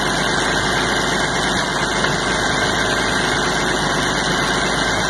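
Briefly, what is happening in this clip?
A tractor's diesel engine running steadily while it powers a timber-loading crane.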